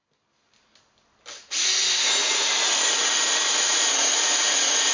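Makita LXT 18-volt cordless drill boring into a timber board. It is faint at first, then from about one and a half seconds in it runs loud and steady as the bit cuts through the wood.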